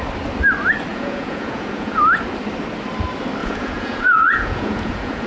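Four short, clear whistles. A brief rising one at the start is followed by three that each dip and then sweep up in pitch, spaced one to two seconds apart.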